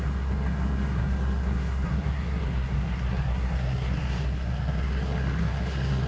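A road vehicle's engine idling steadily: a low, even hum.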